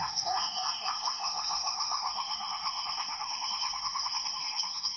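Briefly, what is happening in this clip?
A rainforest bird calling.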